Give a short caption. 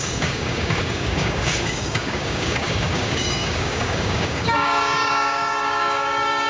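Norfolk Southern diesel freight train passing close by: heavy rumble of the locomotives and rolling freight cars.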